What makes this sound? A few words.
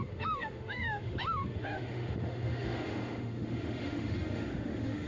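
dog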